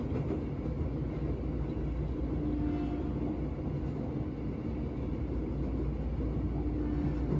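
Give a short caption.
Interior of a former Tokyo Metro 6000-series electric commuter train running along the line: a steady rumble of wheels on rail and traction motors.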